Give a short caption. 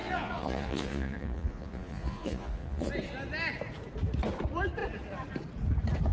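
Soft tennis rally.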